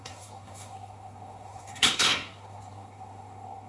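A short, sharp clatter about halfway through, two quick knocks close together, as small objects are picked up or set down, over a steady low hum of room tone with a few faint clicks.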